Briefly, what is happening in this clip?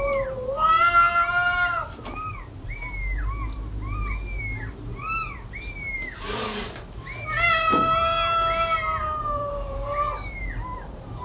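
Nursing kittens mewing over and over in short, high-pitched calls.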